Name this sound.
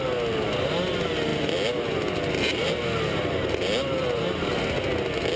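motocross bike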